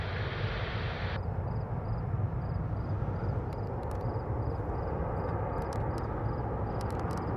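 Steady, loud low rumble of jet airliner engines on approach near the runway. A band of radio hiss from the scanner cuts off about one and a half seconds in.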